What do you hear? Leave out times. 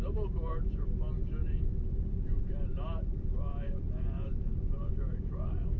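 Steady low rumble and hum of a moving vehicle, with indistinct voices talking over it throughout.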